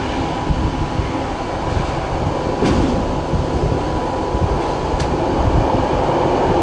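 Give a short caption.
Steady running noise of a slow passenger train heard from inside the carriage.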